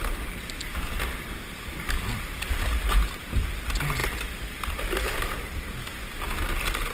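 Kayak paddle strokes dipping and splashing in shallow water, with irregular low thumps and light knocks, inside a concrete culvert.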